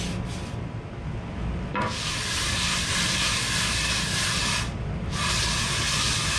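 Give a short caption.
Hand scraping and rubbing on metal workshop parts, with frequent short strokes over a low hum.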